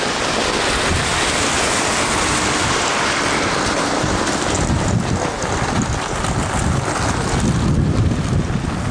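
Wind buffeting the microphone in uneven low gusts, over a steady hiss of traffic on a wet road.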